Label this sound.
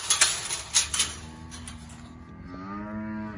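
cow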